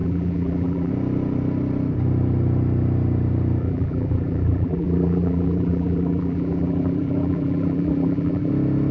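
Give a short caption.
A 2014 Ducati Hyperstrada's V-twin engine running under way.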